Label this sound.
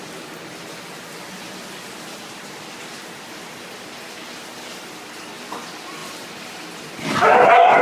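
dog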